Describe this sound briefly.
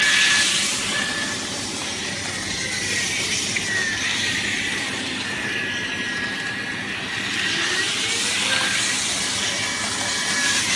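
Kato N scale model locomotive running on the track under a Kato Power Pack Standard S: its small electric motor whines over a hiss of wheels on rail.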